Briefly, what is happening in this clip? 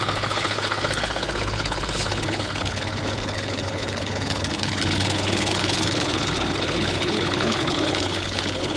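Märklin 4122/11 live-steam toy engine running with rapid, even chuffing.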